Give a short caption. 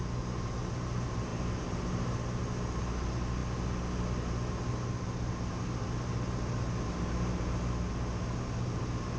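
Steady drone of a Cessna 172M's four-cylinder engine and propeller in flight, unchanging in pitch and level, with a faint steady high tone underneath.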